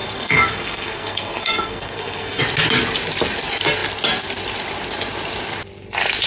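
Eggplant slices frying in hot oil in a stainless steel pot, sizzling steadily, with sharp clinks and scrapes of a slotted metal spatula against the pot as the fried slices are lifted out. The sound breaks off for a moment near the end.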